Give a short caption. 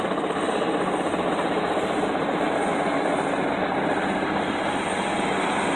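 Helicopter rotor and engine noise from a lifting helicopter carrying an air-conditioning unit slung on a long line.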